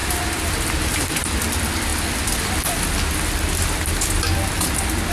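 Light rain falling, with scattered drops ticking on surfaces, over a low steady rumble.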